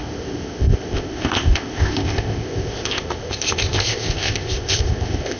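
Paper dollar bills rustling and crinkling in short, irregular crackles as kittens paw at them and a hand moves them, with a few soft thumps.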